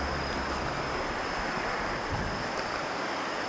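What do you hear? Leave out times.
Outdoor waterside ambience.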